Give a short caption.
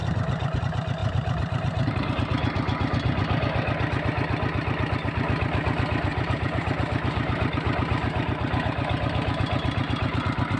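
Two-wheel walking tractor's single-cylinder diesel engine running with a steady, rapid chugging beat while pulling a seed planter through tilled soil.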